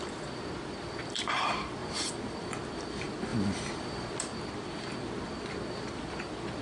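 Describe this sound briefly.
Person eating fried chicken.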